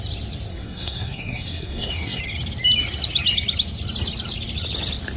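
Songbirds chirping, with a fast trill of short high notes from about three seconds in, over a faint steady outdoor hiss.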